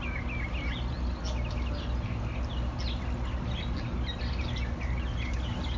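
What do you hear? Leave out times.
Small birds chirping and trilling in short, scattered calls over a low steady hum.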